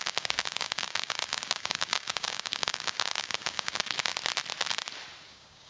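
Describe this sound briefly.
Consumer fireworks going off. First come several separate crackling bursts.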